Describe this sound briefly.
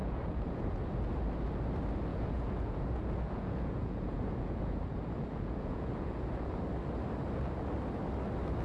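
In-flight noise from a camera riding on an E-flite Air Tractor electric RC plane: loud, steady wind rush and buffeting over the microphone, mixed with the plane's propeller.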